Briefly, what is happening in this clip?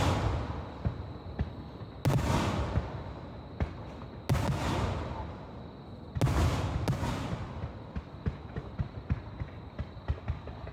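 Fireworks display.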